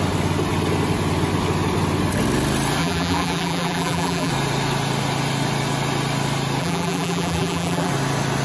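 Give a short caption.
Kawasaki FS481V air-cooled V-twin mower engine running steadily, warming up after a breather gasket repair so it can be checked for oil leaks.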